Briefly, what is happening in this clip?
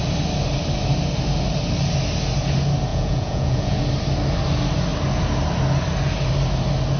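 Gravity-feed spray gun hissing steadily with compressed air as it lays a thin coat of epoxy primer.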